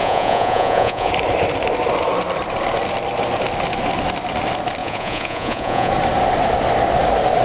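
Lionel O-gauge model diesel train running past close by on Super O track: a steady hum of the motor and rumble of the wheels, with rapid small clicks and a sharper click about a second in.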